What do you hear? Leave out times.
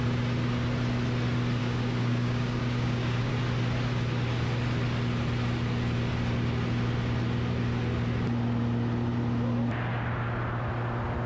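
Extra 300 aerobatic plane's engine and propeller drone steadily in flight, heard from the cockpit.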